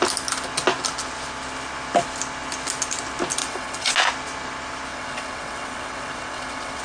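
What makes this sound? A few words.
ratchet wrench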